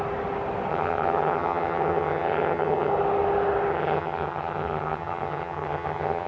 Grevenbroich, Germany - How mine machinery sounds from half a kilometer